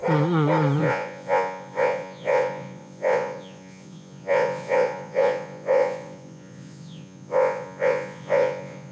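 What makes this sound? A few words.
dog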